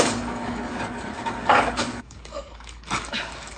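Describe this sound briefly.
Refrigerator door ice dispenser running with a steady hum while ice cubes clatter into a plastic bag in several bursts.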